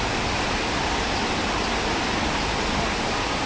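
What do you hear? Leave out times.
River water rushing over rocky rapids: a steady, full rush of white water.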